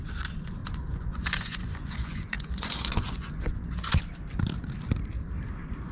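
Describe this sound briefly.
A red apple being cut in half with a red folding pocket knife.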